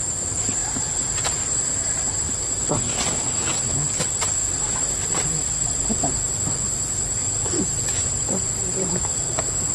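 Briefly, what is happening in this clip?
Steady high-pitched drone of insects in the surrounding vegetation.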